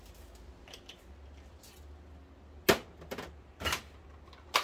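Sharp knocks and clacks on a wooden chopping board during food preparation, about four in the second half, roughly a second apart.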